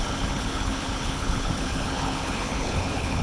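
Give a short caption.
Audi RS3's turbocharged 2.5-litre five-cylinder engine idling steadily.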